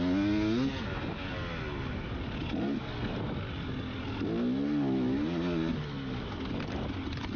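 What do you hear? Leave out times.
Enduro dirt bike engine under race load, its revs climbing and dropping over and over as the throttle is worked, over steady wind and ground noise.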